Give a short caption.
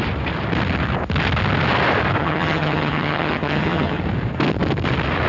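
Artillery firing in a continuous barrage.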